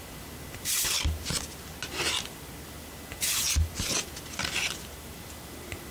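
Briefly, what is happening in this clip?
Pokémon trading cards handled one at a time, each slid across the stack with a short, soft papery swish.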